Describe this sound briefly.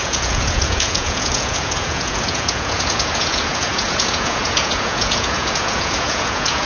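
Steady rain falling, an even hiss with sharp taps of individual drops landing close by.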